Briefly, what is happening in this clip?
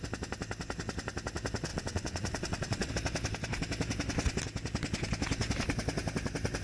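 Helicopter in flight, its rotor blades chopping in a fast, even beat over the steady run of the engine, heard from inside the cabin with the side door open.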